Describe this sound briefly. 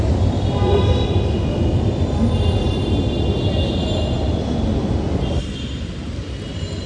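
Busy city road traffic.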